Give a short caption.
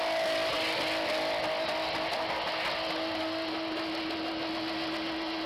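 BMW E36 3 Series engine held at high revs, steady in pitch, while the rear tyres spin and smoke in a burnout, over a broad hiss of spinning rubber.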